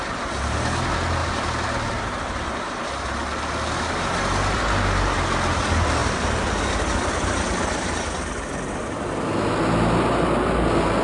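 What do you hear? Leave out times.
The engine of a 1926 Gotfredson farm truck running on its first start in 30 years.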